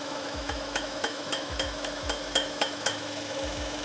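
Large DC forklift motor spinning a freshly fitted chain sprocket on its shaft, with a steady low hum and a row of light ticks, about four a second, that stop shortly before the end.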